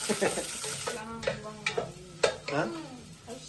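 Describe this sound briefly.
Chopped ginger and chillies sizzling in a stainless steel pot on a gas burner, while a wooden spatula stirs and knocks against the pot.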